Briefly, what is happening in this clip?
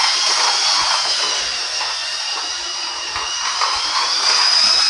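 Electric motor and gearbox of a radio-controlled truck whining as it drives, the high whine rising and falling in pitch with its speed.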